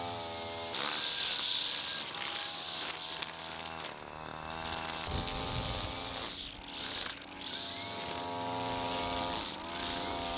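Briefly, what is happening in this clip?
String trimmer's small engine running at high speed, with the whir of the spinning line cutting grass.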